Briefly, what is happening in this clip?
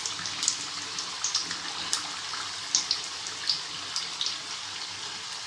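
Samosas deep-frying in hot oil: a steady sizzle with scattered sharp pops and crackles.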